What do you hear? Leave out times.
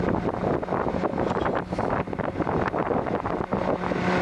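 Semi tractor's diesel engine running steadily while the hydraulic gooseneck of a detachable lowboy trailer is being worked. A steady hum comes and goes several times over the engine noise.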